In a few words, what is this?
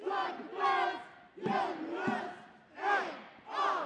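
cheerleaders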